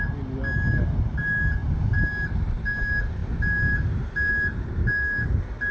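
Tractor-trailer's backup alarm beeping steadily as the rig reverses, about three beeps every two seconds, over the low rumble of the truck's engine.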